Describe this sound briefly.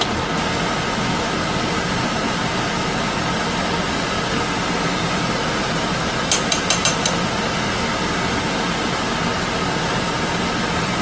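Beef fat simmering in water in a wok under a steady mechanical hum, with a metal spoon and mesh skimmer clinking against the wok a few times.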